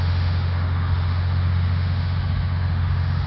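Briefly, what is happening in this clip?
Farm tractor engine running steadily as it pulls a John Deere 410 round baler: a constant low engine hum.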